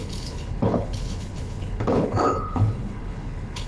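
A small knife cuts through a cucumber held in the hand, and the cut pieces drop into a ceramic bowl. There are three short knocks, and the third is followed by a brief clink.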